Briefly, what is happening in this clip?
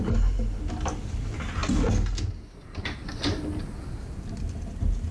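Knocks and rubbing from hands working insulation into a sheet-metal toaster-oven shell, with bursts of muttered voice.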